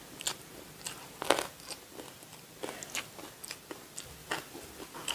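A person chewing and biting food close to the microphone, with irregular crisp crunches and wet mouth clicks; the loudest crunch comes about one and a half seconds in.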